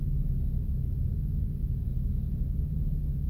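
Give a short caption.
A steady low rumble or hum, with a few faint sharp clicks.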